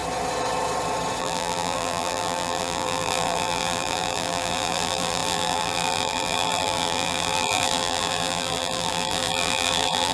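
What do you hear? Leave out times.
Roughing gouge cutting a cocobolo pen blank spinning on a Jet 1221VS wood lathe.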